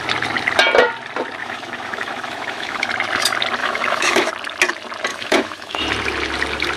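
A steady hiss of food cooking in a pan on the stove, with a few sharp metal clanks from an aluminium pot lid and utensils being handled.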